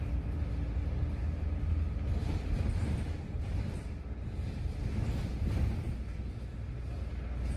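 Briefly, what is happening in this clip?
Steady engine and road rumble heard from inside a moving vehicle, a deep drone with a faint steady hum over it.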